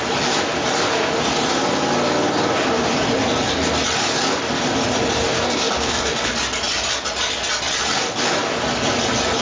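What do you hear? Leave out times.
Race engine of an IMCA dirt modified running on its first fire after a build, holding a steady fast idle.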